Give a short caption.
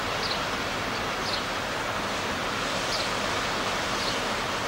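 Steady rush of water from a passing motor cargo barge's bow wave over the low drone of its diesel engine.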